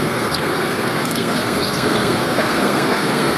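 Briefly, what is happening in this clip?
Steady wash of street traffic noise.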